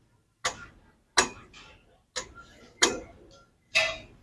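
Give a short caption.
Cable machine's weight stack clinking with each rep of a single-arm cable exercise.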